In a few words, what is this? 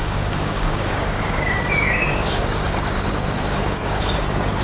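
bird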